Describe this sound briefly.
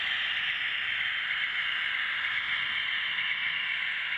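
OO gauge model train running along the track, a steady high whirr of its wheels and motor picked up by a camera riding on the train.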